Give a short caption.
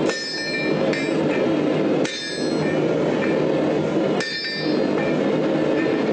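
Hand-hammer blows on red-hot axle steel held over a hardy tool on an anvil. There are about ten strikes at uneven intervals, each with a high metallic ring, over a steady rushing noise.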